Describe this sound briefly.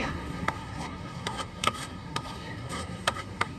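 Spoons clinking and scraping against a bowl and a plate at the table: irregular sharp clinks over a steady low background rumble.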